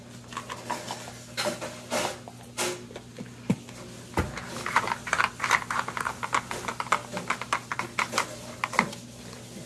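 Red plastic lids of a dog puzzle feeder tray being handled and pressed closed: scattered light plastic clicks and taps, turning into a quick run of clicking about halfway through.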